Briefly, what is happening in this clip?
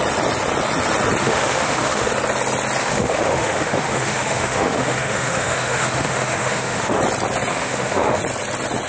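Engine of a homemade single-seat helicopter idling steadily on the ground.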